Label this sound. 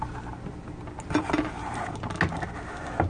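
clicks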